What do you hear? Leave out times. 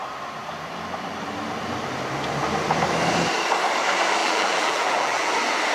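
NJ Transit passenger train of bilevel coaches passing at speed.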